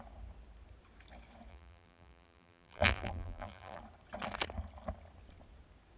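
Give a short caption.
Sharp knocks and splashes from a plastic sit-on-top kayak and the water beside it, in three bunches.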